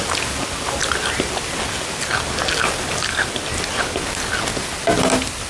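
Crisp fuchka shell (doi fuchka, a puri filled with yogurt and chutney) handled with small crackles, then crunched when the whole filled puri goes into the mouth. The loudest crunching comes near the end, after a short crackle about four and a half seconds in.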